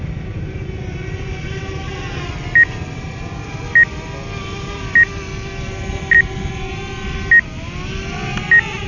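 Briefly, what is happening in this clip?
DJI flight app warning beeps.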